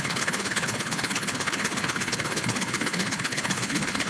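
Homemade compressed-air engine running on two cylinders with its new ring-driven valve pushrod system: a loud, steady, fast pulsing hiss of air exhausting from the cylinders.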